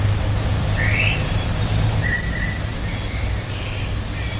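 Night-time nature ambience: a steady high insect chirring with short chirping calls every second or so, some rising and some level, over a steady low rumble.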